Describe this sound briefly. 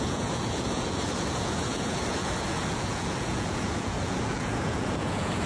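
Surf washing in over a sandy beach: a steady, unbroken rush of breaking and receding waves.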